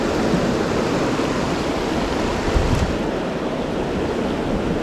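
Shallow mountain trout stream rushing over rocks and boulders in rapids: a steady wash of moving water. A brief low thump about halfway through.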